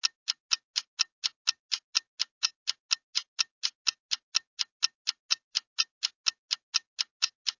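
Steady, evenly spaced sharp ticks, about four a second, with dead silence between them.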